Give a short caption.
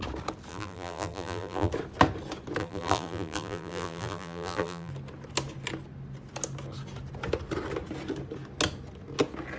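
Motherboard packaging being handled: a cardboard box and its insert are shifted and pulled apart, with scattered clicks and rustling.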